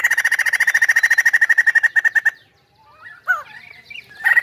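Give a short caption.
White-crested laughingthrush calling.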